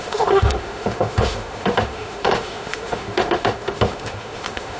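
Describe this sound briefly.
Hands kneading pizza dough on a bamboo cutting board.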